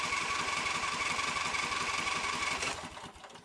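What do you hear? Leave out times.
Electric starter cranking the 14.5 hp Briggs & Stratton overhead-valve engine on a Murray riding mower.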